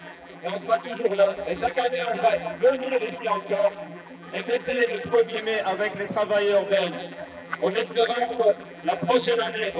Boulevard du Midi, Bruxelles, Belgique - Sans Papiers 1er Mai 2021
A lot of collectives for rights for sans papiers protest against the violence of Belgian migration policies, joining the Transnational Migrants’ Struggle "to make this May 1st a day for the freedom, the power and dignity of migrants. A day of strike against the institutional racism that supports exploitation and reproduces patriarchal violence."